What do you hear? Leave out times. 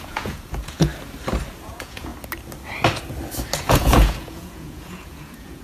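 Irregular knocks and rubbing right at the microphone.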